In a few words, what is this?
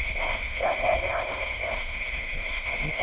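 dog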